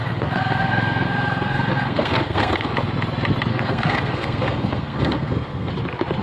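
Small motorcycle engine running steadily as the bike rides over a rough dirt track, with scattered knocks and rattles.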